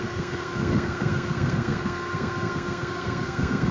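Steady hum of a running fan in a small room, with irregular low rumbling from air or handling on the phone's microphone.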